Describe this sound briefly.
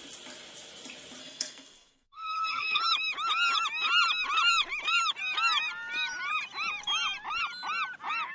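Shower running.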